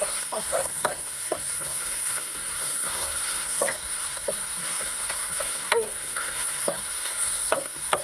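Minced meat and onions sizzling in a stainless steel pot while a wooden spoon stirs them, with irregular knocks of the spoon against the pot over a steady hiss.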